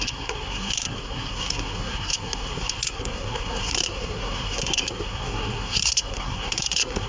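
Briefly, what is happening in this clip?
A knife cutting a raw carrot into large chunks.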